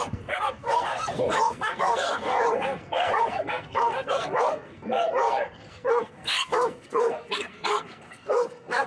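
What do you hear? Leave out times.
Dogs barking, close and loud: a busy run of overlapping barks.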